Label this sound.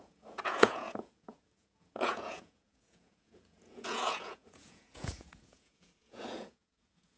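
slime stirring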